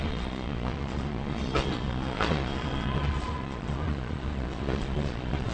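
Passenger train running on the rails, heard from an open coach door: a steady rumble of wheels on track, broken by sharp clacks at uneven intervals as the wheels run over the rails.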